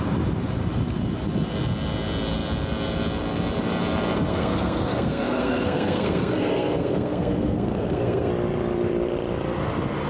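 A line of old small motorcycles and scooters drives past, their engines buzzing and rising and falling in pitch as each one goes by. Old cars follow them past.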